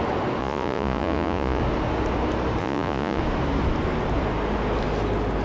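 Steady rushing of river water, with a low rumble that comes in about a second in and drops away near the end.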